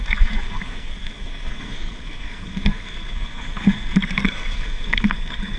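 Pool water lapping and sloshing against a camera held right at the water surface, with irregular small splashes and sharp knocks, the loudest about three seconds in and near the end.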